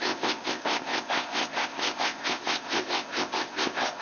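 Lemon pepper seasoning shaken from a shaker, the grains rattling in a fast, even rhythm of about five shakes a second.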